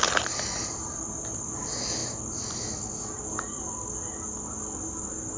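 Plastic food packaging crinkles briefly at the start. After that comes a steady, high-pitched insect chorus, typical of crickets, with a few faint ticks.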